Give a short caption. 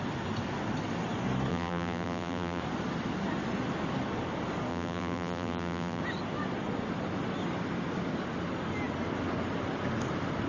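Steady high-pitched chorus of crickets, over a low, even background noise.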